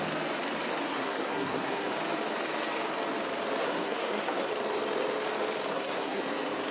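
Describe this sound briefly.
Cordless stick vacuum with a vacuum-mop (wet-cleaning) head running steadily as it is pushed back and forth over a hard floor. It makes a continuous motor whir with a faint steady high whine.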